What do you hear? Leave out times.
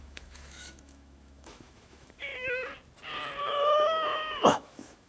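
Rusted shock-absorber bolt and nut squealing as it is turned with a wrench: a short wavering squeak.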